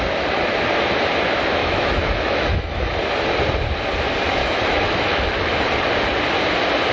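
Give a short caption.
Jet airliner's engines at takeoff thrust as it lifts off and climbs away: a steady rushing noise with a low rumble underneath.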